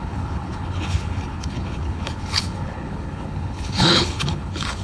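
Tarot cards being handled: a few faint slides and rustles against the cloth, then a louder brief swish about four seconds in as the next card is drawn from the deck.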